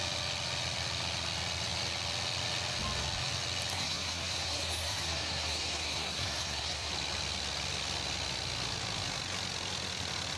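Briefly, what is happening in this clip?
Diesel engines of a Fiat 640 tractor and a Belarus tractor running hard under heavy load as they try to pull a badly stuck, heavily loaded trolley.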